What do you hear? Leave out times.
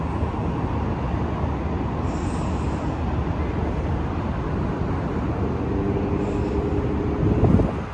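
Steady road and engine rumble heard from inside a moving car, with three sharp thumps spread through it.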